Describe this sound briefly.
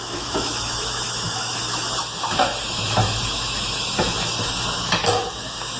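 A steady hiss, with a few light knocks and clicks of kitchen handling at a counter.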